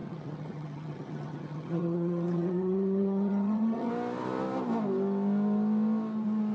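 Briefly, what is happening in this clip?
Ferrari F430 Scuderia's 4.3-litre V8 accelerating hard on a race track, heard from inside the cabin. The revs climb and drop back through several quick upshifts, ease to a steadier note for a while.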